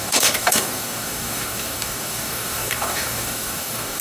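Sharp metallic clicks from a hand-held bicycle cable cutter being handled, a quick pair followed by a third, then a few faint ticks.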